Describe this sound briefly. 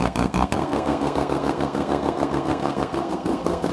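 Mazda 13B peripheral-port rotary engine running through an experimental exhaust, its lumpy idle a rapid, uneven pulsing.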